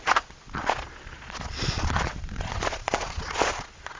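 Footsteps crunching in compacted snow at a steady walking pace.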